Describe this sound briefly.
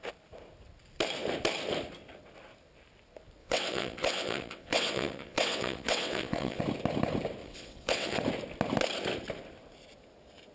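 Rifle gunfire: sharp shots in quick pairs and longer strings with short pauses between, each shot echoing briefly.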